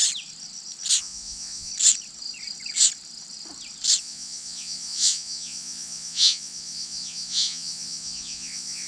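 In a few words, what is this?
insect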